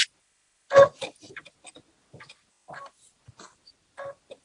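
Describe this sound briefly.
Sewing machine sewing a blanket stitch slowly around a tight curve, heard as faint, separate clicks and knocks, one stitch at a time.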